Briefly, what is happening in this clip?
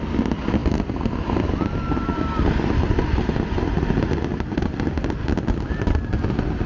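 Aerial fireworks display going off in a dense, continuous barrage of booms and crackles.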